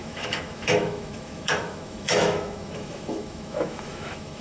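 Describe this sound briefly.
A dozen or so irregular clicks and knocks of a cable plug being pushed onto and fastened to a round connector on a spectrophotometer's metal rear panel. The cable is the water trap's liquid-level sensor lead.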